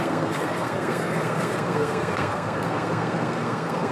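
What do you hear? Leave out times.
Metal cooking utensils clattering and clinking a few times over a steady background noise.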